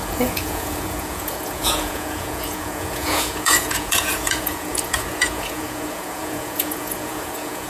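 Metal spoon clinking and scraping lightly in a bowl of soup, a few short clicks around the middle, over a faint steady hum.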